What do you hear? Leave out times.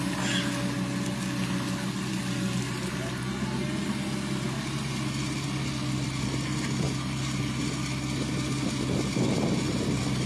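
Hitachi hydraulic excavator's diesel engine running steadily as its boom and bucket work in deep mud, with a thin steady whine above the engine note.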